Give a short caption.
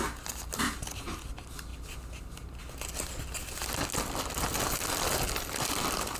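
Packaging being unwrapped by hand.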